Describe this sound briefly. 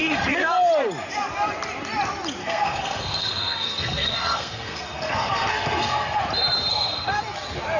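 Basketball game noise in an echoing gym: a ball bouncing on the hardwood court and sneakers squeaking, with spectators and players calling out throughout.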